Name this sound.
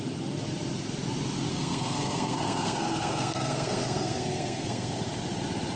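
traffic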